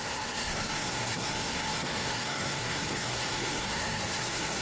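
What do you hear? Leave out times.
Tteokbokki cooking on a hot iron griddle: a steady hiss of simmering sauce, with a steady low hum underneath and a few faint knocks.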